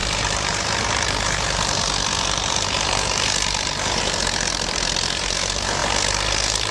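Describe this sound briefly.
Caterpillar D8 crawler bulldozer's diesel engine running steadily under load as the dozer pushes dirt with its blade.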